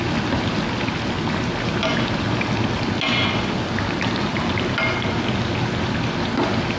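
Oil sizzling steadily as donuts deep-fry in a pot, with a few sharp clicks of a metal slotted spoon against the pot or the donuts, the loudest about three seconds in and again just before the end.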